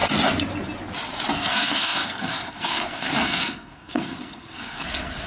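Irregular rubbing and scraping, as of objects being handled, with a few sharp knocks, the loudest near the start and about three and a half seconds in.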